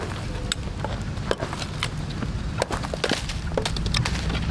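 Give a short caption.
A dead wooden stick being worked against a fallen log.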